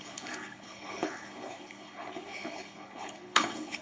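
Wooden spatula stirring masala gravy in a kadai, scraping and tapping against the pan, with one sharper knock about three and a half seconds in. The masala has just been thinned with a little water.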